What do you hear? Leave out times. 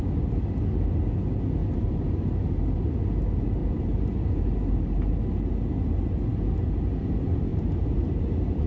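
Steady cabin noise of an Airbus A320 in flight: a low, even rumble of engines and rushing air, with a faint steady tone above it.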